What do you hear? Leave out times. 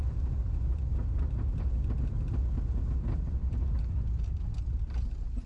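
Volkswagen Kombi van driving on a rough dirt road: a steady low engine and road rumble with scattered creaks, clicks and rattles from the body as it rides over the ruts.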